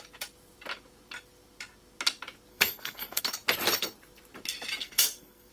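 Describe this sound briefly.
Metal clanks and clinks of a chrome front axle with its spindles and tie rod being lifted off a hot rod and handled onto a wheeled dolly on a concrete floor.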